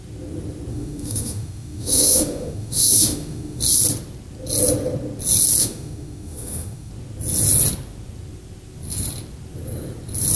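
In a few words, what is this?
straight razor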